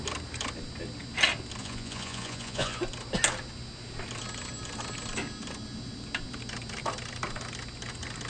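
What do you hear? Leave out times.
Irregular light clicks, taps and paper rustling from hands working at a desk, over a low steady hum.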